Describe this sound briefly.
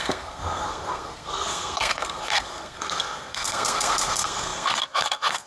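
Airsoft guns firing.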